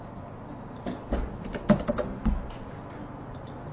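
Computer keyboard typing: a short run of about eight keystrokes, starting about a second in and lasting about a second and a half, with one stroke louder than the rest.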